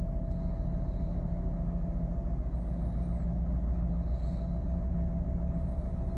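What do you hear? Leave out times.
Passenger train heard from inside the coach.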